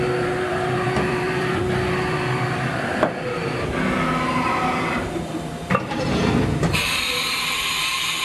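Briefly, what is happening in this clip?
Haas Mini Mill CNC vertical machining center running under power: servo motors whine in tones that slide up and down as the axes move, over a steady machine hum.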